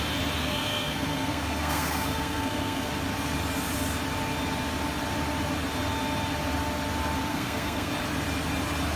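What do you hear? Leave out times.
Five-axis CNC wood router running.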